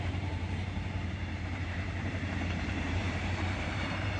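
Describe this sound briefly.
Trains passing on an electrified main line, in three clips cut together.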